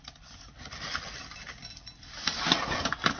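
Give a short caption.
Dry cat kibble poured from a bag into a food bowl.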